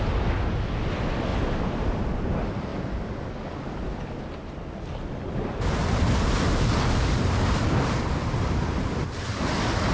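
Sea surf breaking and washing over shoreline rocks, with wind buffeting the microphone. The surge gets louder about five and a half seconds in as a bigger wave crashes onto the rocks.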